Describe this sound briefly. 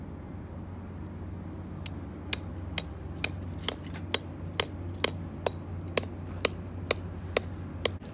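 Tent pegs being hammered into stony ground.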